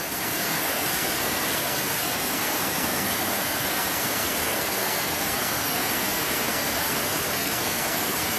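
Shallow stream water running over rocks, a steady, even rush.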